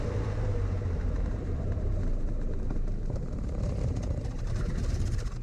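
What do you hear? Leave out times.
Single-engine light airplane's piston engine idling on the ground with a steady drone.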